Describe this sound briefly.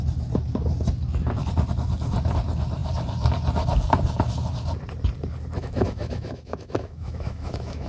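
Nitrile-gloved fingertips rubbing black leather cream into a leather loafer: a soft, continuous hissing rub with scattered small ticks over a steady low hum.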